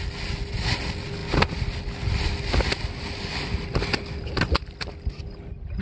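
A freshly landed carp flapping against dry grassy ground and being pinned down by hand: scattered thumps and rustles over a light hiss.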